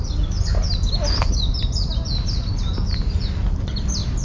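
A bird singing a fast, steady series of high, descending chirps, about three a second, over a low steady rumble.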